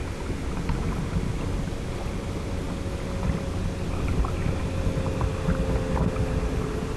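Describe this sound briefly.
Water lapping and splashing against a camera housing at the waterline, over a steady low rumble of water and wind on the microphone.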